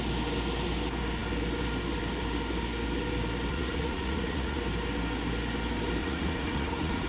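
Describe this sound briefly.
A mountain stream rushing over rocks close by: a loud, steady, unbroken rush of water.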